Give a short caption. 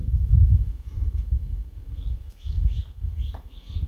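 A low rumble on the microphone that comes and goes.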